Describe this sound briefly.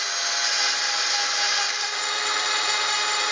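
Handheld rotary multitool spinning a fine pointed burr at high speed: a steady high whine with scratchy grinding as the burr scours rust off the corroded iron of an ancient axe blade.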